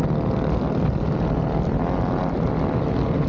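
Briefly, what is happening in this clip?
Minibike engine running steadily under way, a small single-cylinder four-stroke of the Predator 212 kind, its pitch drifting up and down a little with the throttle.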